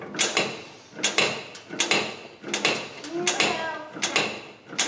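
Hydraulic motorcycle lift table being pumped up, a metallic clank-and-creak with each pump stroke, about one stroke every three-quarters of a second, as the loaded deck rises.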